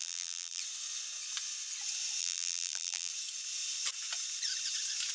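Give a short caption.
Induma horizontal milling machine running a hand-ground HSS cutter through a brass blank under power feed, cutting the teeth of a clock escapement: a steady high-pitched cutting noise with scattered small ticks.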